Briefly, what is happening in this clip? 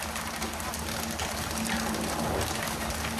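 Working tuna boat at sea: the engine runs with a steady hum under a constant hiss of water spray and sea. Crew voices call out, and short sharp knocks come now and then.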